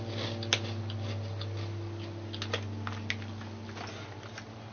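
Chewing a crunchy honey butter potato puff with the mouth closed: scattered small crunches and clicks that thin out toward the end, over a steady low hum.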